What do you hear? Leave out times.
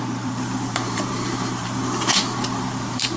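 A small knife blade scraping and picking at plastic shrink-wrap on a cardboard box, in irregular sharp clicks and scratches.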